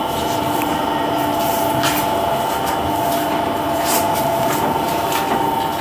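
Spiral dough mixer running steadily, its motor giving a constant hum with a few faint clicks, as the spiral hook kneads bread dough in the steel bowl.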